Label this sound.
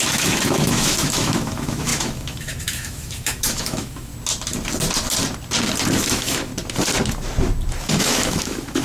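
wrapping paper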